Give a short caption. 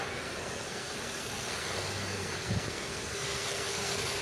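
Road traffic: cars passing one after another.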